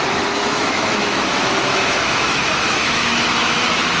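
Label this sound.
tractor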